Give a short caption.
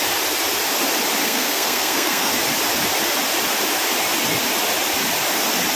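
A cascading waterfall rushing steadily over rock: a constant, even hiss of falling water.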